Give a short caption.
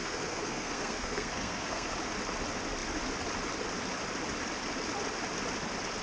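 Shallow stream rushing steadily over rocks close to the microphone, with a few sharp clicks.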